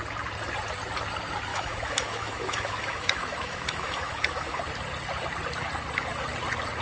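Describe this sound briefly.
Shallow river running over stones.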